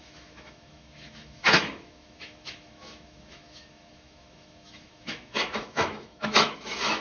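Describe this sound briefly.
Steel pieces being handled on a steel welding table: irregular knocks and clanks with a few longer scraping slides as plates and bar stock are moved and set in place.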